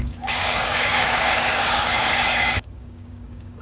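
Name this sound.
hair dryer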